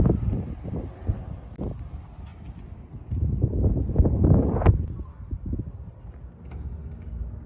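Wind buffeting a handheld phone's microphone in uneven gusts over outdoor street noise, with the handling sound of a glass shop door with a metal pull handle being opened a little after halfway.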